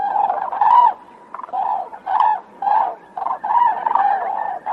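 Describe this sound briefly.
Sandhill crane calls.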